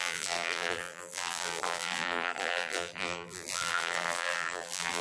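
Backgammon checkers and dice clicking and clattering against the board as pieces are moved and the dice are picked up and thrown, a string of short sharp clicks.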